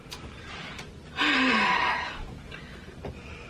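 A woman's short breathy sigh, falling in pitch, about a second in, with a few faint clicks around it.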